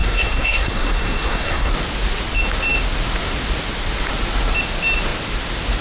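A hunting dog's beeper collar sounding faint, high double beeps about every two seconds, the repeating pattern a beeper gives when the dog is standing on point. A few faint clicks of twigs and movement.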